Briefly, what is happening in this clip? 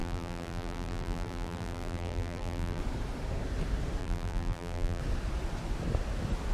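Steady, loud rush of a fast mountain river running white over boulders.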